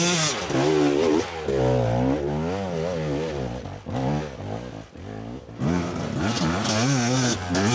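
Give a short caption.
Two-stroke enduro dirt bike engines revving hard in repeated rising and falling bursts as the bikes claw up steep, rough climbs, with brief lulls between bursts.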